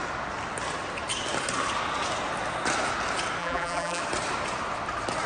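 Pickleball paddles striking a hard plastic ball in a rally: a few sharp pops at irregular intervals of about a second. Behind them is the steady din of a large indoor hall.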